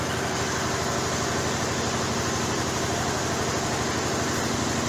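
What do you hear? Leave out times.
Steady drone of small-engine machinery running at constant speed while a hot-wedge welder crawls along an HDPE geomembrane seam.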